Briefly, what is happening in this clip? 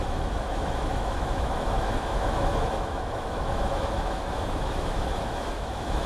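Steady rumble of a car driving along: tyre and road noise with the engine underneath, unbroken throughout.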